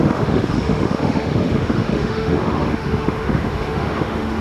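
Jet airliner engines on the runway: loud, steady engine noise with a low, even drone.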